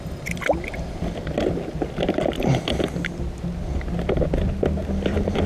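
Small irregular splashes and sloshes of lake water, with light clicks and knocks, as a small pike is handled and unhooked in a landing net at the water's surface; the splashes come in a cluster from about half a second in until near the end.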